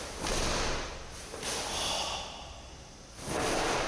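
A karate practitioner's kata movements: two short, forceful exhalations with the swish of the gi, about half a second in and again near the end. The first comes with a low thud of a bare foot stamping down on the mat after a knee lift.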